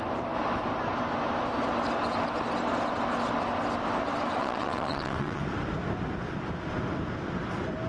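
Steady rumble and wind noise on the open deck of a large ferry, with a low steady hum that drops out about halfway through.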